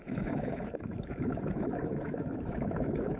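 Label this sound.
bubbles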